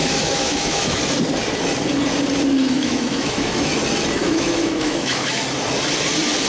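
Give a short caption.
Onboard sound of an RC drift car in a tandem drift: the hard drift tyres hiss and squeal as they slide sideways across the smooth floor, over a thin whine from the electric motor.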